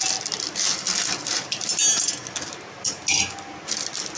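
Plastic instant-noodle wrapper crinkling as the noodle block is worked out of it into a stainless steel pot, with one sharp metallic clink from the pot a little over three seconds in.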